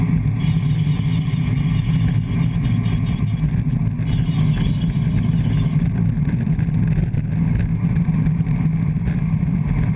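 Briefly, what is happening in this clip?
Steady wind rush and low buffeting on a handlebar-mounted GoPro Hero 3+ moving at racing speed in a pack of road bikes, with tyre and road rumble underneath.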